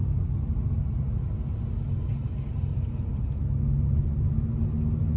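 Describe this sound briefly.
Interior drone of a 2020 Hyundai Veloster Turbo moving slowly: a steady low hum from its turbocharged four-cylinder engine and tyres, heard inside the cabin.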